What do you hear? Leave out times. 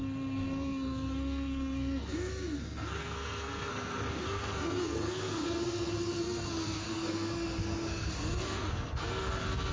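Toy RC excavator's small geared electric motors whining as the boom, arm and bucket move and the tracks slew.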